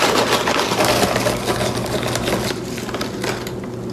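Plastic pouch of freeze-dried strawberries crinkling and rustling as a hand reaches in and pulls out pieces, a rapid run of light clicks that thins out near the end.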